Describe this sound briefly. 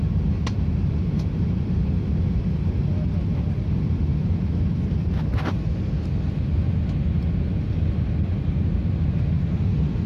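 Steady low rumble of engine and airflow noise inside the cabin of an Airbus A380-800 descending on final approach.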